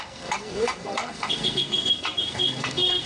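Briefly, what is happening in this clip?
A whole masala-coated fish sizzling as it shallow-fries in oil on a flat black griddle pan.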